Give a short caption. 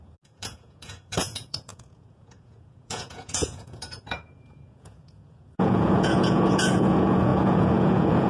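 Hand tools and bolts clinking against a steel go-kart frame as it is unbolted: scattered sharp metallic clicks and clinks.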